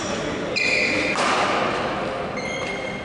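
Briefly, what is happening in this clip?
Badminton rally: rackets hitting the shuttlecock and court shoes squeaking on the hall floor.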